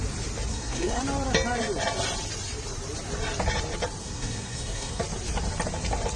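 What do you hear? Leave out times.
Metal potato masher pounding and scraping vegetables against a large hot iron tawa, with irregular knocks of metal on metal over a steady sizzle. This is the mashing stage of cooking pav bhaji bhaji.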